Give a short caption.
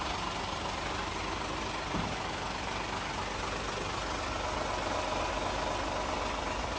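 Isuzu Giga truck's 6SD1 inline-six diesel engine idling steadily, a low, even hum.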